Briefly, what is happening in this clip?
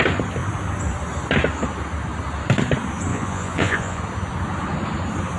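Husked coconuts knocking one after another as they are tossed onto a pile while being counted.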